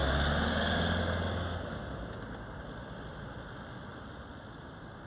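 A vehicle engine running close by, loudest about half a second in and fading over the next second or two, leaving a steady hiss of background noise.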